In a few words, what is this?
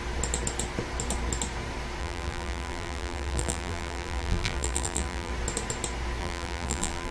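computer mouse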